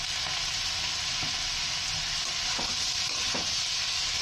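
Chopped vegetables stir-frying in oil in a stainless-steel kadai over high flame, sizzling steadily. A metal spatula scrapes and clicks against the pan a number of times as they are tossed.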